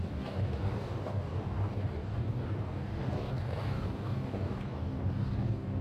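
Surf and wind noise on the microphone, with the low steady drone of a Fountain boat's triple Mercury 300 outboards underneath.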